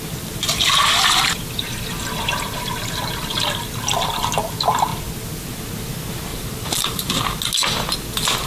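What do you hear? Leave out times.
Kitchen handling noises.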